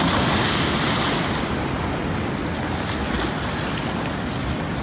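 A person jumping into a fast-flowing canal: a splash just after the start that hisses away over about a second, then the steady rush of the flowing water, with some wind on the microphone.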